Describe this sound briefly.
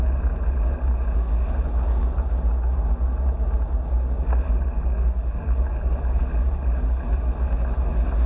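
Steady low rumble of wind buffeting and road noise on a bike-mounted action camera while cycling.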